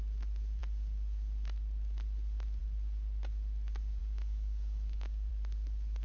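Surface noise of an old phonograph record soundtrack with no speech on it: a steady low hum under faint hiss, broken by scattered clicks and crackles at uneven intervals.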